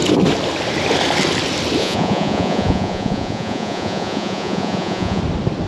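Steady outdoor wind and water noise, with a short low thump about half a second in and a faint low hum from about two seconds on.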